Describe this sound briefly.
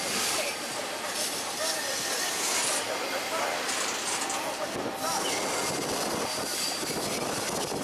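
Double-stack intermodal freight train passing: the steady running noise of its container-laden well cars rolling over the rails, with no break.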